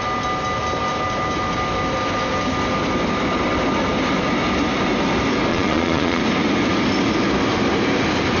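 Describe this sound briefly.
Railion electric freight train approaching and passing close by.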